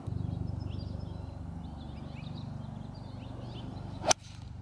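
A golf club strikes a ball off the grass with one sharp crack about four seconds in, the loudest sound. Before it, birds chirp faintly over a low steady hum.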